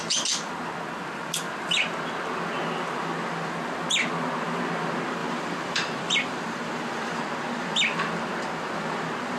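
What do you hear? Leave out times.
Budgerigars chirping.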